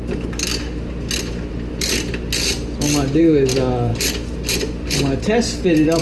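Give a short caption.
3/8-inch drive ratchet with an extension and 16 mm socket clicking in runs of strokes as it turns the evap canister bracket's hold-down bolts.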